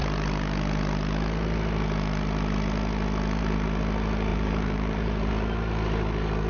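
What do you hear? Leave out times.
Small farm tractor's engine running steadily under load as it pulls a two-disc plow through sod.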